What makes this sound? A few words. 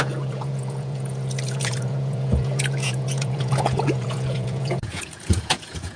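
boat engine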